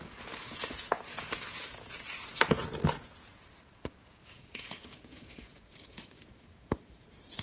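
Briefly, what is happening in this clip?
Hands squeezing and crumbling lumps of dry, reformed sandy dirt, a crunching, gritty crumble with grains falling back onto the pile.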